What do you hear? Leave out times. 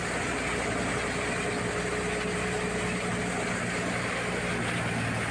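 Tractor-powered wheat thresher running steadily: the tractor engine's even drone mixed with the noise of the threshing drum working through straw.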